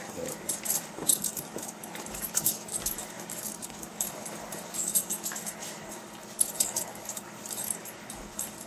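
A large dog and a puppy play-wrestling: scuffling and irregular short high jingles and clicks, with occasional small dog whimpers.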